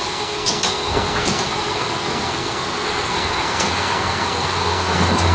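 Tram running sounds from on board, with a steady hum, a few sharp clicks and knocks in the first four seconds, and a low rumble that grows louder near the end.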